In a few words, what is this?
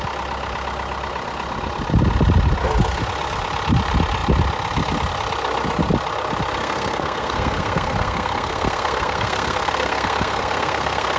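tractor engine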